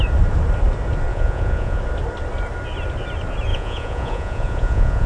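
Low, steady rumble of a heritage passenger train rolling past in the distance, easing a little mid-way, with small birds chirping over it: a few quick calls just after the start and a twittering run in the middle.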